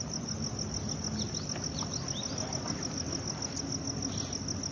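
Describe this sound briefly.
Crickets trilling steadily, a continuous high pulsing chirp.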